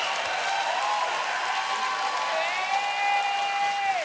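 Studio audience applauding and cheering. In the second half one voice holds a long whoop over it.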